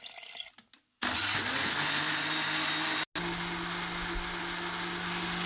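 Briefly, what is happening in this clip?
Milk pouring into a blender jar over strawberries and sugar.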